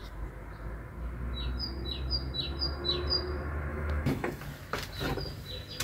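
Small birds chirping faintly: a run of short, quick chirps repeated at an even pace over a low rumble. About halfway through the rumble stops abruptly, and a few sharp clicks follow while the chirping goes on.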